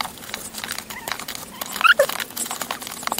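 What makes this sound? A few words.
aluminium foil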